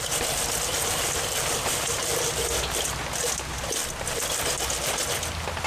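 Fried giant water bugs clattering and scraping against a stainless steel bowl as they are tipped out: a string of short, dry clicks and knocks over a steady hiss.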